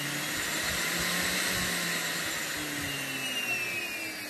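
DIY CNC router spindle motor running at high speed with a whine and airy hiss, its pitch falling over the last second or two as it spins down. A sharp click near the end.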